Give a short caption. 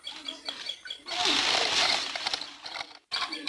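Birds chirping in the background.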